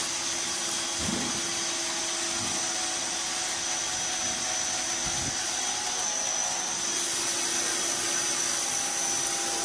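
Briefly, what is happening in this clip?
Snack-pellet extruder line running.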